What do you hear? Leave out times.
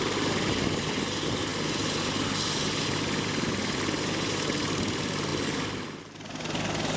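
Bell 412 twin-turbine helicopter running on the ground with its main rotor turning: a steady low rotor and engine drone under a thin, steady high turbine whine.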